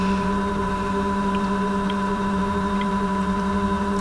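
A steady, even hum made of several sustained tones, with a few faint ticks.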